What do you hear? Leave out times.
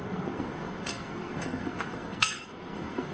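Scattered metallic clicks and clinks of a 21 mm socket and breaker bar being handled, about half a dozen in all.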